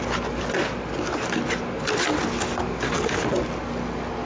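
Cardboard box being opened by hand and a motorcycle half helmet lifted out of it: irregular rustling, scraping and sharp knocks of cardboard flaps and the helmet shell being handled.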